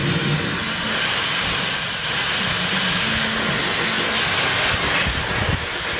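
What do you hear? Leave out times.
Hand-held hair dryer running steadily, blowing dust off the circuit board of an open CRT television.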